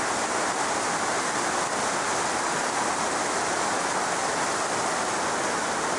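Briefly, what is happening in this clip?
Mountain stream cascading over boulders close by: a loud, steady rush of white water.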